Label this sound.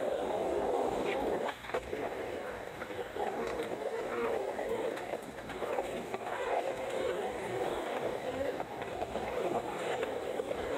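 skateboard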